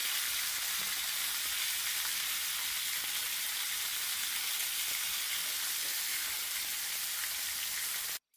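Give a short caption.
Raw chicken pieces sizzling in hot oil in a kadai, a steady hiss.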